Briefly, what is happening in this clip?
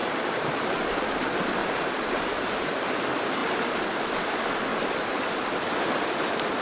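Steady rush of a fast river flowing over rocks.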